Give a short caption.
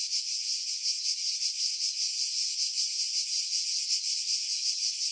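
Cicadas calling together in pine trees: a steady, high, shrill buzz with a rapid, even pulsing, with the low end filtered out of the recording.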